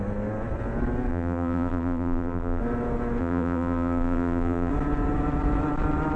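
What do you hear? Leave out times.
Rotax Mini Max kart's 125cc two-stroke single-cylinder engine at racing speed, heard on board. Its pitch climbs on the straights and drops back several times when braking for corners.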